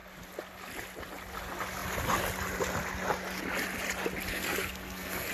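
Wind on the microphone and small waves lapping at the shoreline and against a moored boat's hull, under a steady low hum.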